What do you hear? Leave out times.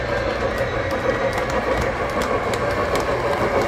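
Lionel O-gauge model train running on the layout, its wheels and motor giving a steady rumble with rapid clicking over the track.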